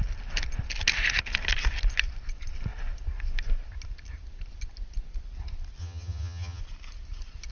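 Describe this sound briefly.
Jangling and clicking of a chest-mounted action camera and its loose harness on a moving dog, over heavy low thumps from the dog's movement.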